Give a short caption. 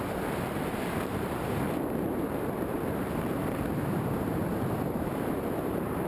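Freefall wind rushing over a wrist-mounted camera's microphone during a tandem skydive: a loud, steady roar of wind noise.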